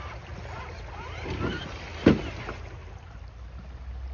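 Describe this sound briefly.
Water splashing and sloshing in a shallow stony creek as an RC crawler wades through.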